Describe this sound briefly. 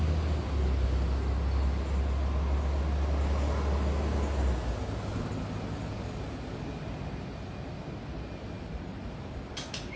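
R160B subway train running on an elevated track.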